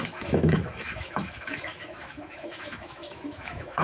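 Wooden pestle (ulekan) grinding wet chilli-and-tomato sambal in a cobek mortar: uneven squishing and scraping with a few sharp knocks of the pestle, the sharpest just before the end.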